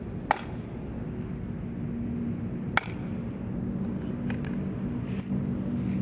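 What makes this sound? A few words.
rumble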